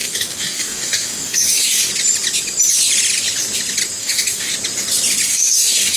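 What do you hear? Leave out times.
A swarm of ruby-throated hummingbirds at a feeder.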